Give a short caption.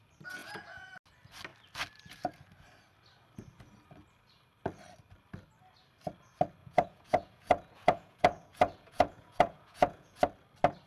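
A cleaver shredding red cabbage on a thick round wooden chopping block: sharp knocks, each with a short ringing tone.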